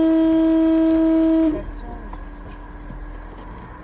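A vehicle horn sounding one steady note for about two seconds, then cutting off abruptly. Engine and road noise from inside a moving car run on underneath.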